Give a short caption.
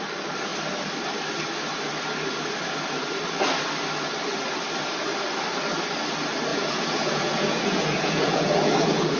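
Automatic corrugated-box folder-gluer machine running.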